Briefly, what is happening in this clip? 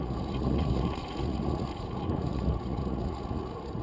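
Mountain bike riding along a paved trail, heard through a GoPro Hero 2 on its handlebar mount: a steady, deep rumble of wind and tyre and frame vibration, with little high sound, that swells and eases with the ride.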